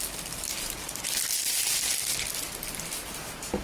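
Thin clear plastic bag crinkling and rustling as a laptop is slid out of it, loudest about one and a half seconds in, with a single light knock near the end.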